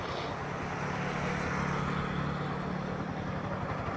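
Yamaha MT-15's 155 cc single-cylinder engine running at a steady pitch while riding, under wind and road noise.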